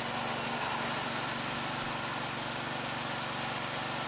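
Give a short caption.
Riding lawn mower's small engine running steadily under load while it tows a boat on its trailer.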